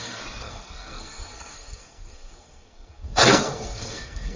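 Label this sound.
shotgun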